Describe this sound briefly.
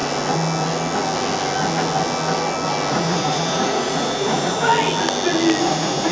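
Electric tattoo machine buzzing steadily.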